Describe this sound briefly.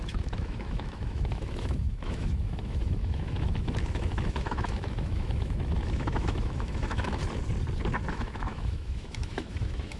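Wind buffeting the camera microphone as a Vitus Sommet 29 mountain bike is ridden fast down a loamy, rooty dirt trail, with frequent knocks and rattles from the bike over roots and bumps.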